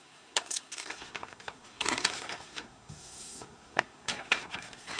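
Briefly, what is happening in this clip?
Sheets of origami paper being handled and slid on a table: scattered light taps and clicks.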